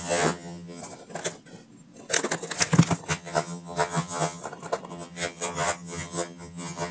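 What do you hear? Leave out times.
The plastic housing of a Honda Activa 125 instrument cluster being handled and taken apart by hand: irregular clicks, knocks and scrapes as it is turned over and its clear front lens comes off.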